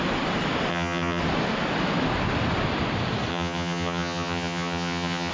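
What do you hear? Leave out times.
Wind rushing over the microphone of a camera riding along on a mountain bike, with a buffeting low rumble that rises and falls.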